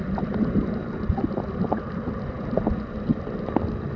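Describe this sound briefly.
Sea water sloshing and gurgling.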